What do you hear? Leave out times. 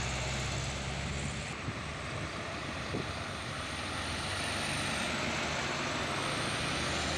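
A line of sugarcane-laden diesel trucks passing close by one after another, their engines pulling under load with steady tyre and road noise.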